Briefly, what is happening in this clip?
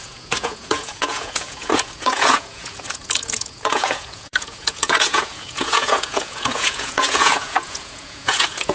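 Wet chili paste being stirred and pounded with a wooden pestle in a large metal basin.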